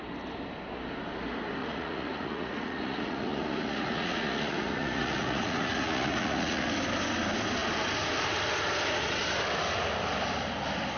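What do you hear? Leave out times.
Engines of an arriving aircraft, growing louder as it approaches and passes low overhead.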